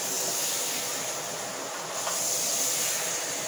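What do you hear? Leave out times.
Chicken cooking in a pot on the stove as it is stirred with a wooden spoon.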